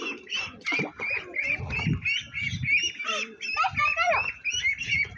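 Domestic ducks calling in a rapid run of short, high calls, several a second, as they are put into a water tank.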